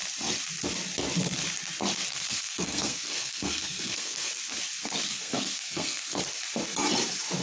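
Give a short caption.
Chopped onions, green chillies and curry leaves sizzling steadily in hot oil in a pan while a metal spatula stirs them.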